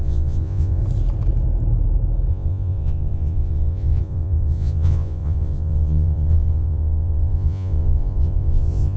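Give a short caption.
Steady low road and engine rumble inside the cabin of a moving car, with a few small clicks and rattles.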